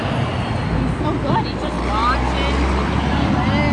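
Steady road traffic noise, with a deeper rumble of a vehicle going by from about one to three seconds in.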